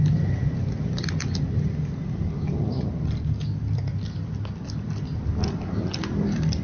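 Cats eating dry kibble: an irregular run of small crisp crunches and clicks over a low steady hum.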